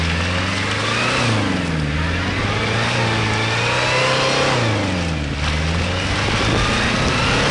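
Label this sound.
SUV engine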